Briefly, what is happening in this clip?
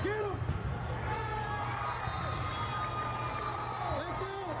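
Busy indoor volleyball gym: volleyballs being hit and bouncing on the court amid crowd chatter and shouts from players and spectators, over a steady low hum, with the echo of a large hall.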